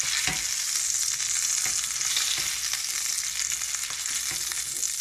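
Egg-and-ham omelet sizzling in a frying pan, a steady hiss that eases a little toward the end, with a few short knocks of a utensil against the pan.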